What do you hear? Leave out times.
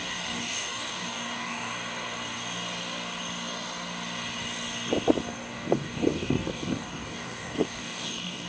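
Cessna 208B Grand Caravan's single PT6A turboprop running with a steady high turbine whine.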